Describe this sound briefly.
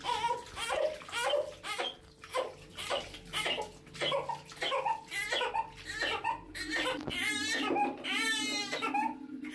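Water poured from a mug splashing over a newborn's back during a bath.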